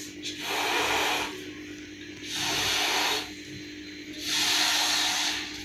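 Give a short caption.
A person blowing up a latex balloon by mouth.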